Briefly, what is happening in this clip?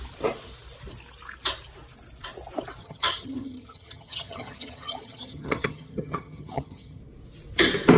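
A spoon or ladle knocking and scraping against a pan as a spice tempering is stirred.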